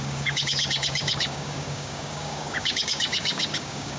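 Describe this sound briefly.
Birds calling: scattered short chirps and whistles.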